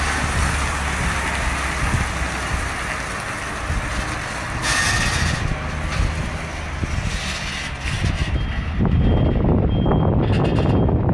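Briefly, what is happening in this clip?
Heavy diesel semi-truck engines running at low speed while manoeuvring.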